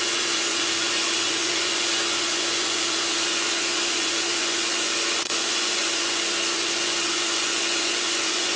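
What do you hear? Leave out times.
Food processor motor running steadily, grinding a thick chickpea falafel mixture.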